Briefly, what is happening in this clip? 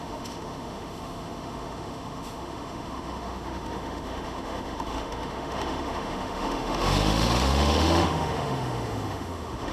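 IHC 956 XL tractor's six-cylinder diesel engine running while the tractor drives.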